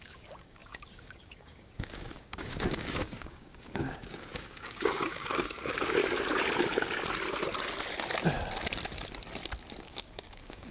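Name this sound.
water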